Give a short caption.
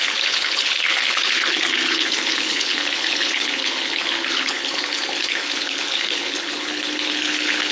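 Marinated chicken pieces shallow-frying in hot coconut oil with green chillies and curry leaves: a steady sizzle full of small crackles and spits, while a slotted spatula turns the pieces in the pan.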